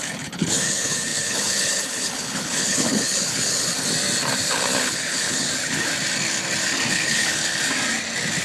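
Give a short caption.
Handheld electric Waveblade barnacle remover running with a steady high whine, its blade scraping dried, hard barnacles off a crusted surface with a gritty rasp.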